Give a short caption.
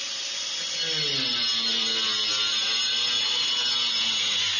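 Electric angle grinder with a cutting disc, whining at high speed and cutting into a PVC drain pipe. Its pitch sags and wavers while the disc is biting into the plastic.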